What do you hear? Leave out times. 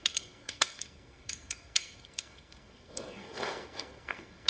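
Sharp metallic clicks and clinks of hand tools: a 14 mm socket being fitted to a ratchet wrench and set on a motorcycle's rear brake caliper bolt.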